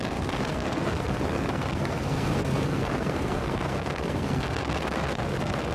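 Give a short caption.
Steady wind rush on the microphone over the drone of an aircraft engine in flight, heard from the camera aircraft.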